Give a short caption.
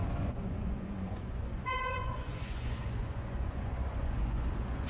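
City street traffic: cars and vans running past at a junction as a steady low rumble.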